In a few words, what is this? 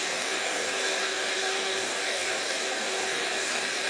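air pump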